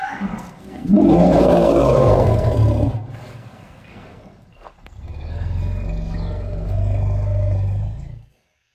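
Asian elephants calling in excited greeting, not aggression: a short call, then a loud trumpet about half a second in lasting some two seconds, then after a pause a low, steady bellow for about three seconds that cuts off suddenly.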